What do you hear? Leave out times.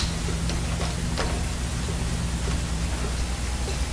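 Scattered light clicks and taps of a brake-line banjo bolt and copper washers being handled and fitted to a brake caliper.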